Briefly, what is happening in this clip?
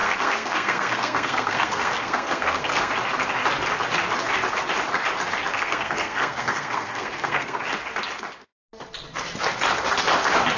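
Audience applauding, with many hands clapping at once.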